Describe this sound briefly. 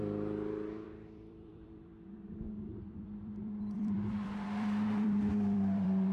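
Several Ferrari sports cars, among them a V8 F430 and a V12 599, accelerating past one after another, each engine revving up in rising climbs with drops between gears. The sound swells and fades as each car goes by.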